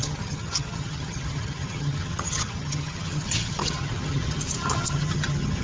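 Stray cats eating dry kibble off pavement: scattered small crunches and clicks over a steady low rumble.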